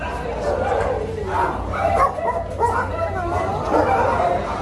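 Dogs barking in shelter kennels, with people's voices underneath.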